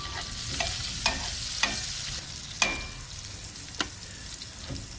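Butter sizzling steadily in a cast-iron skillet as filet mignon steaks are lifted out with metal tongs. About five sharp clinks of the tongs against the pan and a metal tray, one of them ringing briefly about three seconds in.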